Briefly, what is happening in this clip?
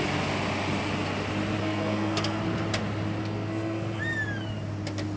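Diesel dump truck engines running under way.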